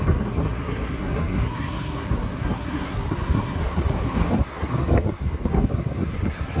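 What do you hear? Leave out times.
Motor scooter being ridden along a road in traffic: engine and road rumble with wind rushing over the microphone.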